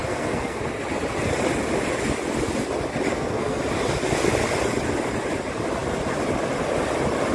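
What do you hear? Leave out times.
Rough sea surf breaking and washing over concrete breakwater blocks. It is a steady wash with several louder crashes of waves.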